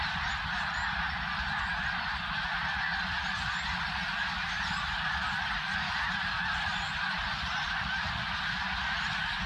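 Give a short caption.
A huge flock of snow geese calling all at once as they fly: a dense, steady din of countless overlapping honks. A low rumble runs underneath.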